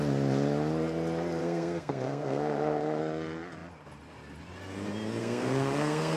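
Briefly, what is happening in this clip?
Renault Clio rally car's engine revving hard as it passes, its pitch dropping and climbing again with quick gear changes. The sound fades.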